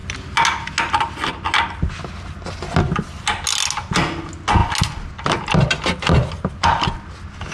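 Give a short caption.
Hand tools and metal parts being handled under a car: a socket and extension clicking and knocking against metal at irregular intervals.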